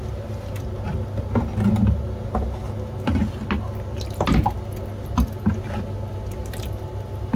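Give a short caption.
Small splashes and drips of water with light knocks against a plastic container as shrimp are scooped out of it one by one.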